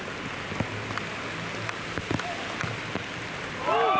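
Heavy rain falling on a hard outdoor court: a steady hiss with scattered sharp taps. Near the end, loud shouting voices break out.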